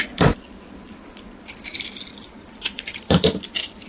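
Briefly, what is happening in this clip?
Snap-off utility knife cutting curls and chunks from a bar of dry soap: a string of sharp, irregular crunches and cracks as the pieces break away, with scraping between them.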